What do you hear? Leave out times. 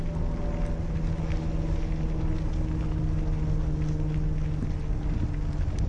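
A recumbent trike rolling along a dirt trail: tyre rumble and wind on the microphone, with a steady low hum underneath.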